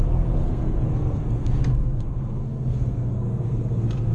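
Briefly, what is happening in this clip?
Volkswagen GTI's turbocharged four-cylinder engine heard from inside the cabin at track speed, over a steady drone of engine and tyre noise.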